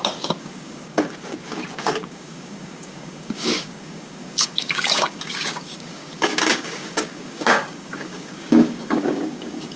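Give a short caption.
Coolant poured through a plastic funnel into a car radiator's filler neck, trickling and dripping in short spells. Scattered clicks and knocks of the funnel being handled come throughout.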